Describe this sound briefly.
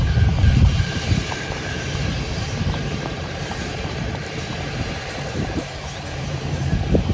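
Wind buffeting the microphone over a steady low engine hum.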